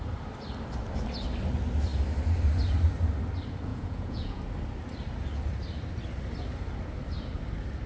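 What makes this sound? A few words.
bird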